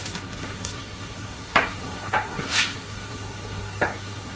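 Light handling noises of electrical wire and heat-shrink tubing: a few small clicks and rustles as stripped wire ends are pulled apart and twisted together, over a steady low hum.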